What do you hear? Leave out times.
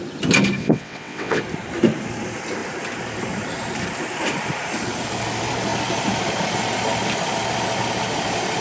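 Engine of a Nordco 6008 hi-lift truck idling steadily.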